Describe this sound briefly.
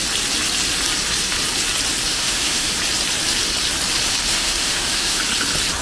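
Pork belly and kimchi sizzling in fat on a stone-coated griddle pan.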